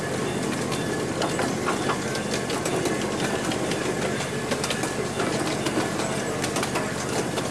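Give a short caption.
Ride-on miniature train rolling along its track: a steady rumble of the riding cars' wheels on the rails, with scattered clicks and rattles.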